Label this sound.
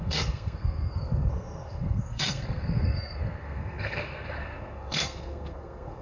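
clicker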